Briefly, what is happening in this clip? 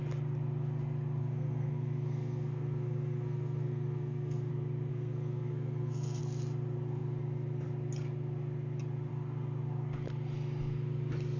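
A steady low hum.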